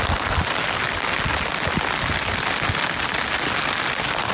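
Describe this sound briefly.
Heavy downpour falling on a river: a steady hiss with many scattered sharp drop ticks.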